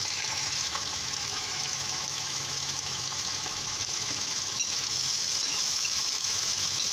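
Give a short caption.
Cauliflower florets sizzling steadily as they fry in hot oil in a metal kadhai, with light scrapes and clinks of a steel ladle stirring them against the pan.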